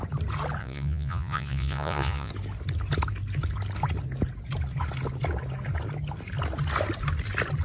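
Hands splashing and sloshing through shallow muddy water in quick, irregular splashes while groping for fish by hand.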